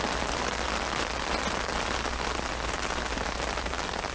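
A heavy rain shower falling steadily on a tent, a dense, even rush of drops.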